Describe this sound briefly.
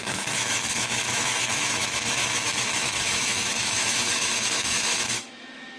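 Electric arc welding a railroad spike to a steel plate.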